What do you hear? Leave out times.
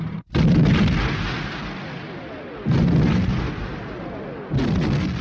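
Battle sound of gunfire and artillery, a dense unbroken din of many shots.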